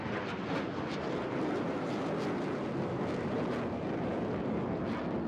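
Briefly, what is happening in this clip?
McDonnell Douglas CF-18 Hornet fighter jet's twin General Electric F404 turbofan engines, a loud, steady jet noise as the jet climbs steeply.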